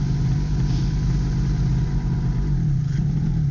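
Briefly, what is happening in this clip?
Miniplane Top 80 paramotor's 80cc single-cylinder two-stroke engine running steadily.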